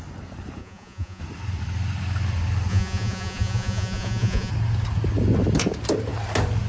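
1962 GMC panel truck's original 305 V6 running steadily, a low rumble that grows louder about one and a half seconds in as the truck pulls up close. Several sharp knocks and clunks come near the end.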